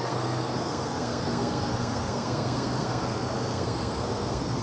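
Aerosol can of Krylon clear acrylic spraying a clear coat in one continuous steady hiss that swells gently about once a second.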